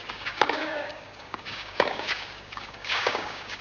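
Tennis rally on a clay court: three sharp racket strikes on the ball, about a second and a half apart.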